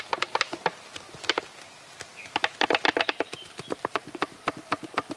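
Large plastic bottle being squeezed and handled, its walls crackling in quick runs of sharp clicks and taps.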